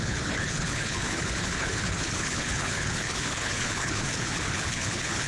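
Hailstorm: hail and heavy rain falling on roofs in a dense, steady rush of small impacts.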